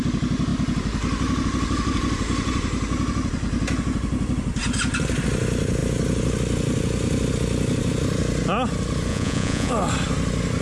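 Honda Africa Twin adventure motorcycle's parallel-twin engine running steadily, heard close up from the rider's helmet.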